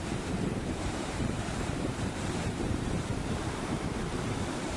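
Steady rushing of a mountain waterfall and a fast-flowing alpine river churning over rocks.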